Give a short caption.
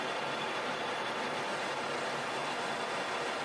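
Colchester Master 2500 lathe running with a steady gear whine as a carbide insert turns down a 4140 steel shaft.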